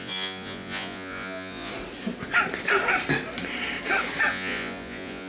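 A man coughing, gasping and making harsh, breathy vocal noises in a string of short bursts as his mouth burns from hot peppers he has just eaten.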